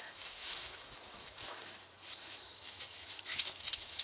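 Dry straw rustling and crackling in short, irregular bursts, growing denser and louder near the end, as a dog searches through straw bales for a hidden rat tube.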